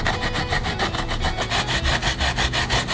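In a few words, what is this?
grater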